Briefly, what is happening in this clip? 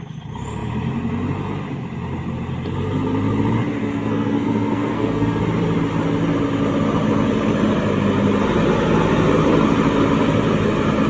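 JCB backhoe loader's diesel engine working under load as the front bucket pushes and levels dirt.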